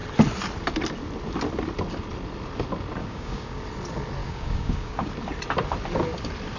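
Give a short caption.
Outdoor pier ambience: steady wind on the microphone and sea noise, with scattered short knocks and clicks.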